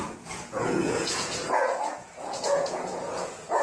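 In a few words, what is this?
dog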